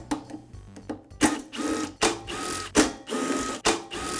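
Cordless brushless drill-driver spinning out the screws that hold the recoil starter housing on a Husqvarna backpack blower. After a few light clicks it runs in several short whining bursts, one after another.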